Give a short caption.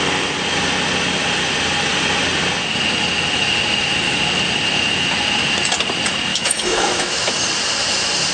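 Steady din of textile machinery running in a yarn-processing mill, with a continuous high whine over the noise and a few sharp clicks late on.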